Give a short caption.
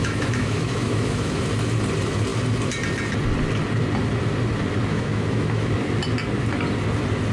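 Vegetables sizzling as they fry in a large pot, with a wooden spoon stirring and scattered clinks and knocks against the pot and a bowl. A steady low hum runs underneath.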